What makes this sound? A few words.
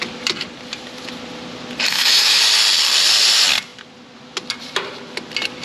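electric ratchet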